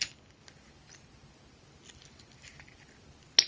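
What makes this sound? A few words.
balloon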